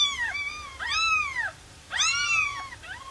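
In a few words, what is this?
cat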